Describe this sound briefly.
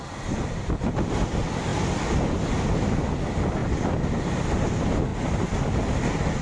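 Nankai 9000 series electric train running through a station at speed. The noise swells as it approaches.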